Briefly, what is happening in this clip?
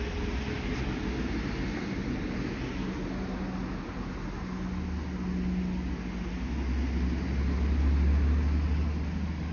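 Road traffic.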